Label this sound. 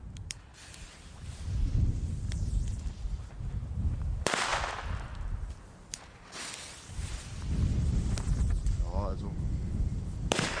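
firecracker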